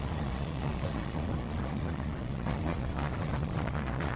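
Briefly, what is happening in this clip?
Indian Railways passenger coach running at speed, heard from its open door: a steady rumble of wheels on rail with repeated clickety-clack clicks over the rail joints.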